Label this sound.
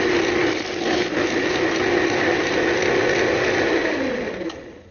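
wood lathe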